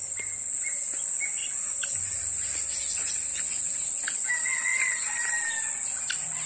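Fowl calling: several short calls and one longer, wavering call about halfway through, over a steady high-pitched insect drone.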